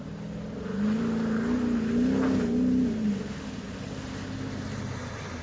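Porsche Cayenne S 4.5-litre V8 revving under load as the SUV churns through deep mud. The engine note wavers up and down, eases off about three and a half seconds in, and climbs again near the end, with mud and water splashing from the tyres.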